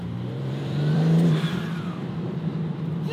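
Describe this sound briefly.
BMW M4 G82's twin-turbo straight-six accelerating hard in several pulls, its note climbing in pitch with each.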